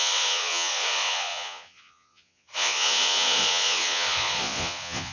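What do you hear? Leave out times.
Black & Decker PS7525 electric pole saw running at full speed with a high-pitched whine as its chain cuts into a fallen tree trunk.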